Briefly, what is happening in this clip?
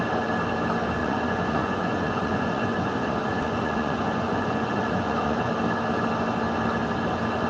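A steady machine-like hum with several constant tones over a noisy bed.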